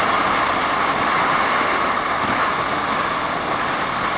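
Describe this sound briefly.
Car engine and road noise heard from inside the car.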